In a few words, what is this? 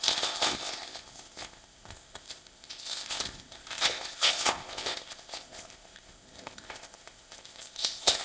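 card pack wrapper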